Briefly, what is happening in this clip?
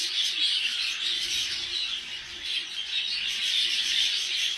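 A flock of budgerigars chattering and warbling together, a dense continuous twittering.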